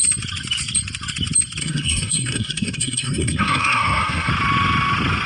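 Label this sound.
cow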